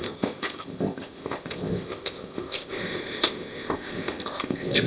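Chewing and crunching a crisp with the mouth close to the microphone: a string of faint, irregular crunches.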